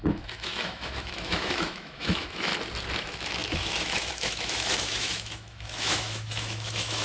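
Clear plastic bag crinkling and rustling as it is worked off a car subwoofer by hand, with a few knocks as the speaker is handled.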